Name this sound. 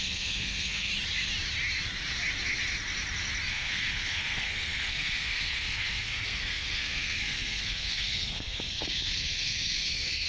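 insects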